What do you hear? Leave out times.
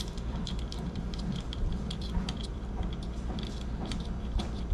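Small clicks and a few light knocks of metal and plastic parts being handled as the airsoft revolver's grip is opened and a CO2 cartridge is readied, over a steady low hum.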